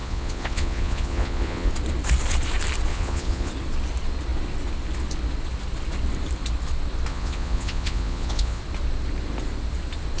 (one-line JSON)
{"title": "“Sunsetsound 2020, Levice” a soundwalk in four movements: September 5th & December 21st 2020. SCROLL DOWN FOR MORE INFOS - “Sunsetsound 2020, Levice” a soundwalk in four movements: fourth movement.", "date": "2020-12-21 10:07:00", "description": "“Sunsetsound 2020, Levice” a soundwalk in four movements.\nSoundwalk in four movements realized in the frame of the project Sunsetsound.\nMovements 1 & 2: Levice, CN, Italy, Saturday, September 5th, 2020:\nFirst movements: start at 5:23 p.m. end at 6:01 p.m. duration 35’29”\nSecond movement: start at 6:33 p.m. end at 7:21 p.m. duration 48’02”\nTotal duration of recording: 01:23:05\nMovement 3&4: same path as Movements 1&2, Monday December 21st at Winter solstice (for this place solstice will happen at 10:02 a.am.).\nThird movement: start at 9:11 end at 10:06, total duration 55’ 13”\nFourth movement: start at 10:07 end at 11:03, total duration 55’ 39”\nAs binaural recording is suggested headphones listening.\nAll paths are associated with synchronized GPS track recorded in the (kmz, kml, gpx) files downloadable here:\nfirst path/movement:\nsecond path/movement:\nthird& fourth path/movement:", "latitude": "44.54", "longitude": "8.16", "altitude": "546", "timezone": "Europe/Rome"}